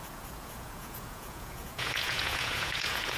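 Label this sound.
frying fish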